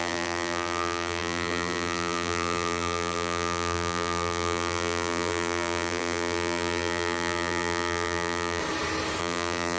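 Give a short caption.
BlowPro handheld hair dryer running on its highest, hottest setting.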